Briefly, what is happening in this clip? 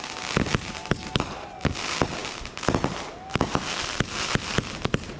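Aerial fireworks going off.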